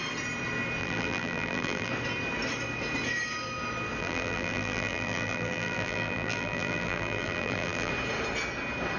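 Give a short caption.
Railroad passenger cars rolling slowly past, their steel wheels squealing on the rail with steady high-pitched tones over a constant rolling noise and some clacking over rail joints.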